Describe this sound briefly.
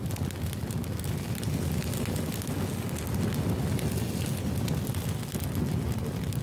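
Steady crackling noise with many scattered sharp pops and clicks over a low rumble.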